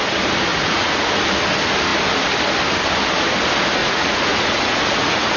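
Steady rushing of flowing water, an underground stream in a karst limestone cave.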